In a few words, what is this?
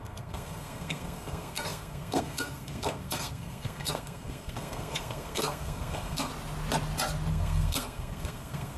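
spatula on wok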